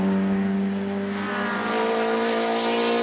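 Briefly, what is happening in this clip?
Small racing cars' petrol engines revving hard as they climb past, one after another. The engine pitch climbs and drops again and again through gear changes and lifts for corners.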